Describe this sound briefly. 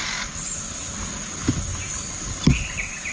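Several birds calling and singing in the morning: scattered chirps and short phrases.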